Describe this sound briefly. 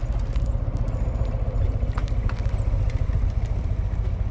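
Wind rumbling steadily on the microphone of a camera moving alongside a bicycle, with bicycle tyres rolling on asphalt and scattered small clicks and rattles from the bikes.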